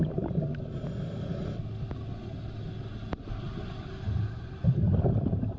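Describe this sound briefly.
Scuba diver breathing through a regulator underwater.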